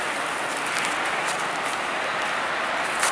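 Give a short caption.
Steady hiss of distant city traffic.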